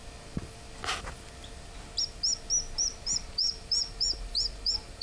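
Newly hatched Appenzeller chick peeping: a quick run of about a dozen short, high peeps, nearly four a second, starting about two seconds in. A brief rustle about a second in.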